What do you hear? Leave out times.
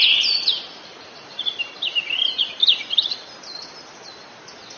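Small songbirds singing.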